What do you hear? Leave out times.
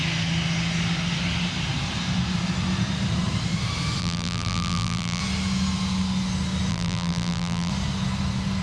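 Airbus A319's twin jet engines at taxi thrust as the airliner rolls slowly onto the runway.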